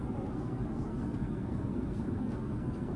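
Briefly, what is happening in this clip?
Steady low rumble of a Boeing 777-300ER's cabin at cruise: engine and airflow noise heard from inside the aircraft.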